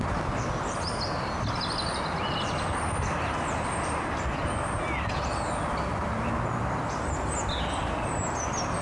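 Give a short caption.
Birds chirping, with many short high calls and brief whistles scattered over a steady background of outdoor noise, and a few faint clicks.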